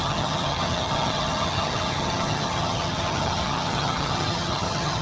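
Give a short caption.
Steady, unchanging machine hum with a low rumble and a constant drone, like a motor or engine running.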